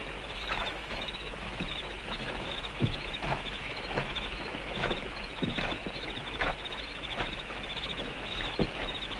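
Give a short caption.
Jungle ambience: a steady, high, fast-pulsing chirring, like insects, with scattered short clicks and rustles of leaves and stems.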